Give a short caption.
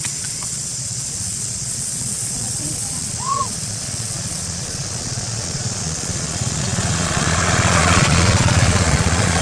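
A motor vehicle passing along the road.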